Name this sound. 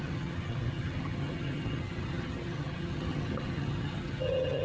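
telephone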